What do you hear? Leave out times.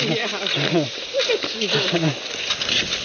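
A person's voice making short wordless vocal sounds, with light clicks in between.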